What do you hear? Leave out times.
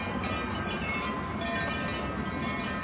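Steady outdoor background noise: a constant low rumble with many short, high-pitched tones scattered through it.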